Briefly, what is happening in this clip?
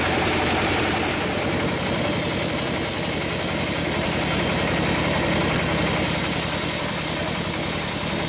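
Large band sawmill running steadily, its blade ripping lengthwise through a teak log, with the hiss of the cut rising and falling as the log feeds through.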